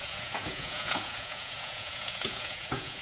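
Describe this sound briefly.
Sliced onions and curry leaves sizzling in hot coconut oil in a stainless steel pressure cooker, stirred with a wooden spatula that knocks against the pot now and then.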